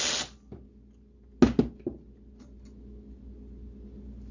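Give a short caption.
Metal tools and engine parts clinking and knocking on a workbench, a few separate ringing clinks.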